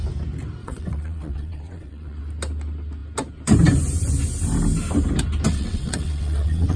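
2019 Thomas Built C2 school bus's entrance door worked from the DOOR OPEN / DOOR CLOSED rocker switch: a few switch clicks, then about halfway in a sudden hiss and the door mechanism running for a few seconds, over a steady low hum.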